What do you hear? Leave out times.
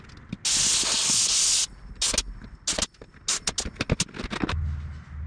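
Pneumatic rivet squeezer at work on an aluminium wing spar.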